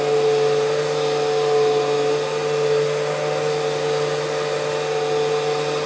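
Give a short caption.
Parkside PAEXS 20-Li B2 20 V cordless random orbital sander running steadily at constant speed, its pad sanding a wall, with a vacuum cleaner running on its dust-extraction port. The result is a loud, even hum that does not change.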